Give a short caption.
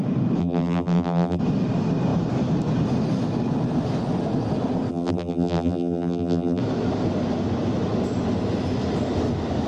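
London Underground S stock train running in along the platform with a steady, loud rumble of wheels and traction equipment.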